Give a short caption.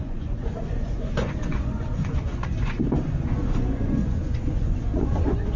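Steady low background rumble, with a few sharp clicks and knocks from things being handled.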